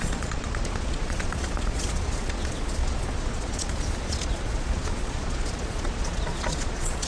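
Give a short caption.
Birds feeding at a feeder close to the microphone: a steady scatter of light tapping and scratching from beaks and feet on the feeder and seed, with a few short high chirps.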